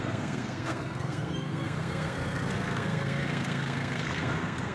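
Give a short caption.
Steady low mechanical hum of a motor running nearby.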